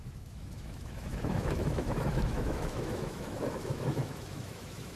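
Thunderstorm: thunder rumbling over heavy rain, swelling about one and a half seconds in and easing off toward the end.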